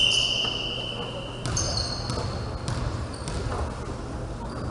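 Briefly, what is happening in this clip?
Volleyball bouncing on a wooden gym floor as the server gets ready.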